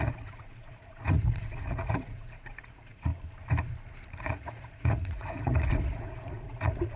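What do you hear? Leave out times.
Stand-up paddleboard moving through choppy water, picked up close to the board's nose: constant sloshing and splashing, with irregular low thumps as chop slaps the board and the paddle goes in.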